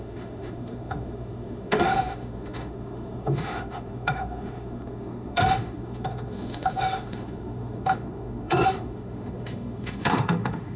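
Plastic slotted spatula scraping and knocking against a metal frying pan as a small pancake is worked loose and lifted, with scattered clinks of a ceramic plate. The clatters come singly, a second or so apart, and are loudest in the second half.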